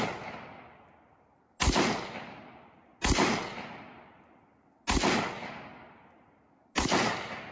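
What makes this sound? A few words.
rifle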